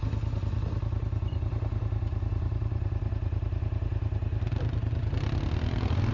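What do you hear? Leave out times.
Off-road vehicle engine running under load while driving.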